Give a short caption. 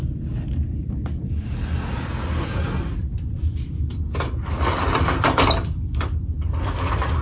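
Steady low drone of the ferry Ishikari's engines heard inside a passenger cabin at sea. Several short bursts of handling noise cut across it.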